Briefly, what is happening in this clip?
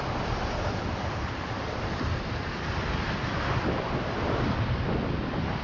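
Ocean surf breaking and washing white over shoreline boulders, swelling and ebbing a few times, with wind buffeting the microphone as a steady low rumble.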